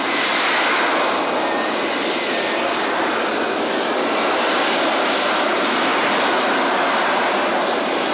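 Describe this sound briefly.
Lockheed Martin F-35B Lightning II in STOVL mode, its lift fan and Pratt & Whitney F135 engine running in slow, near-hovering flight: a continuous loud jet roar that swells and eases slightly, with a thin high whine at times.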